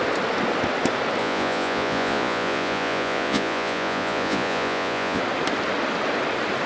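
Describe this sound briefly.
Steady rushing of a flowing river.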